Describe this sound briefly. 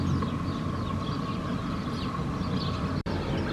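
Outdoor ambience.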